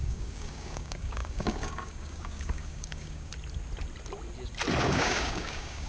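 A hooked grass carp thrashing at the surface, with one big, sudden splash about four and a half seconds in that fades over about a second. A few fainter knocks and splashes come before it.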